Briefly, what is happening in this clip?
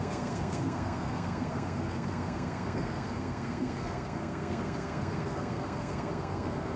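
Steady running noise of a vintage SNCV diesel railcar heard from inside its cab: engine and wheels on rail.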